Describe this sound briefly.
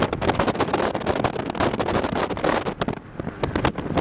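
Gusty wind buffeting the microphone in loud, irregular crackles.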